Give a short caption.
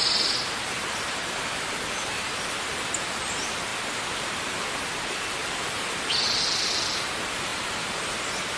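Silence.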